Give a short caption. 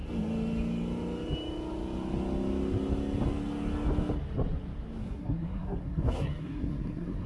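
2001 Ford Mustang GT's 4.6-litre V8, newly swapped to a T45 five-speed manual, accelerating hard: the engine note climbs, drops at each gear change and climbs again.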